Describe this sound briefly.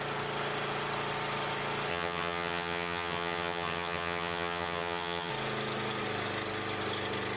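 Honda GX340 single-cylinder engine on a Wacker generator running rough on choke.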